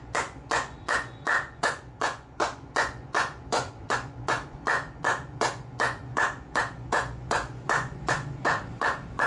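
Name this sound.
hand clapping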